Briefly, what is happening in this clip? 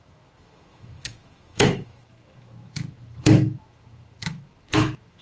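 Small magnetic balls clicking sharply as they snap together, between short bursts of scraping as they are pushed and slid into place.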